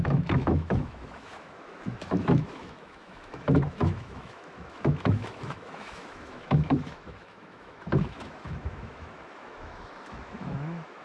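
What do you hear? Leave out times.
Oars of a homemade drift boat being rowed.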